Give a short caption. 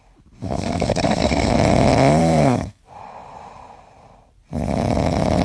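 A sleeping dog snoring.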